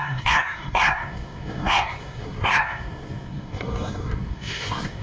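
Bulldog puppy barking at a push broom: five short, high barks in the first three seconds, then a pause.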